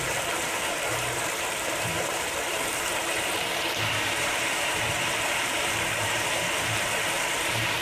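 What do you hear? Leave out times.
Onion, garlic and green-chili paste sizzling in hot oil in a nonstick pan while it is stirred with a wooden spatula and roasted towards browning.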